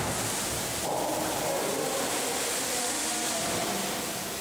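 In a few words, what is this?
room ambience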